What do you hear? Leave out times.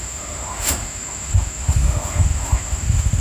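A steady high-pitched insect drone.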